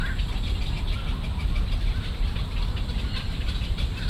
Daan Forest Park, Taipei city - Bird calls
in the Park, Bird calls
Da’an District, Taipei City, Taiwan